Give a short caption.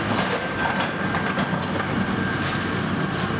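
Tracked hydraulic excavator demolishing a wood-framed, sheet-metal-sided building. The engine runs steadily and its high whine drops and rises a few times as the machine works.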